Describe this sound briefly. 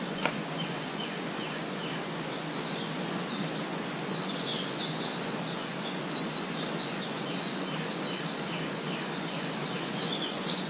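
Outdoor ambience of birds chirping rapidly over a steady high-pitched drone.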